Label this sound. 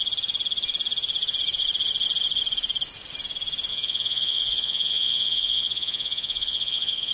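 insects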